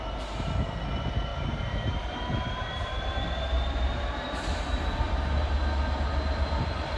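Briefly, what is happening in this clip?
GB Railfreight Class 66 diesel-electric locomotive, with an EMD two-stroke V12 engine, approaching and passing.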